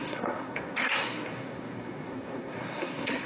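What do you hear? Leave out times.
Sharp, irregular clicks and knocks, about nine in all, from arbor-press work: a Delrin pusher block handled and seated on a bearing-bronze bushing, and the press bearing down on it as the bushing is pressed into its steel housing.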